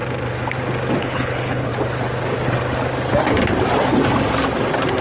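Small boat on the water with an outboard motor idling in a steady low hum, under a haze of wind and water noise. A brief cluster of knocks comes about three and a half seconds in.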